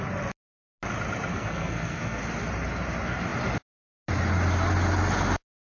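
Steady street traffic noise of running vehicles, with a city bus's engine humming close by in the second half. The sound drops out to complete silence for a split second three times.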